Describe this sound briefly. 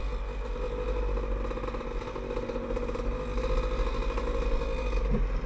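Dirt bike engine under way on a dirt trail, with wind buffeting the helmet-mounted microphone.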